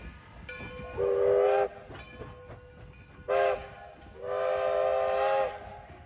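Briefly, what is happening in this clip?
Steam locomotive No. 60 pulling out, its bell ringing over and over above steam exhaust and hiss.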